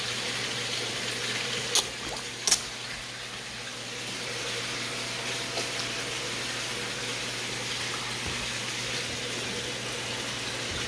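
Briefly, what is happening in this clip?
Steady rush of moving water with a constant low hum from an indoor pond's water circulation.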